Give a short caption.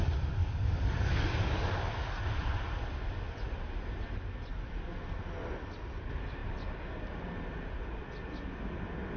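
Boeing 737 jet airliner at take-off power: a loud, low engine rumble that fades gradually as the aircraft lifts off and climbs away.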